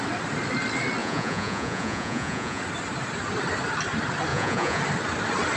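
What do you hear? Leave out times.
Steady roar of road traffic passing beneath an elevated roadway.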